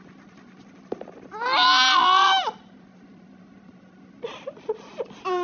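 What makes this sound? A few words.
voice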